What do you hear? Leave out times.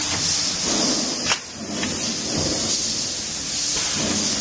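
Automatic cup filling and sealing machine running.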